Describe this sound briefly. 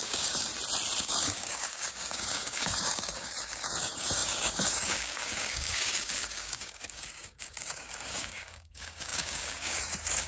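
Packaging crinkling and rustling as an advent calendar compartment is opened and the toy inside is unwrapped.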